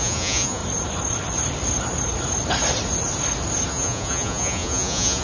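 Insects trilling steadily in a high, thin pulsing tone, over a faint even background hiss.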